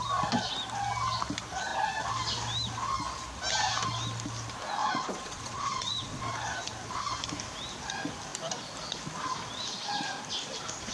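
A flock of common cranes calling: many short, overlapping honking calls, with higher thin notes mixed in.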